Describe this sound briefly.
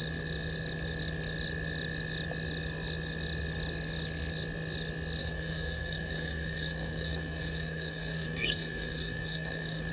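Night insect chorus.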